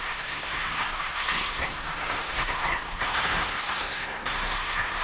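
Micro slot cars racing on a plastic slot track: a steady high-pitched mechanical whirring from their tiny electric motors and gears, with a brief drop about four seconds in.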